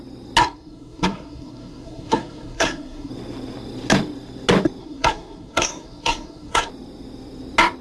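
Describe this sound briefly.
Sharp blows of a tool chopping into timber as a log is hewn.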